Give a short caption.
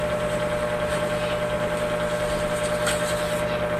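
A steady electrical hum made of several fixed tones, one mid-pitched tone standing out, unchanging throughout, with a few faint clicks from handling the packaging.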